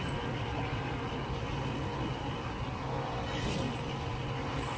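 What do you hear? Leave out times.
Snowmobile running steadily at cruising speed, heard from on board the moving sled: an even engine hum under a rushing noise that holds without a break.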